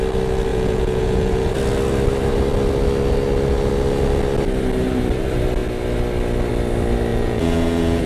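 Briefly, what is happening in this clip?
Yamaha Vega Force Fi 115 underbone motorcycle's small single-cylinder four-stroke engine running at road speed, heard from the rider's seat, with wind rush.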